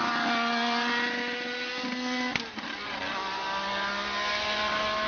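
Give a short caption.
Renault RS10's 1.5-litre twin-turbo Gordini-Renault V6 running at high revs as the car accelerates past.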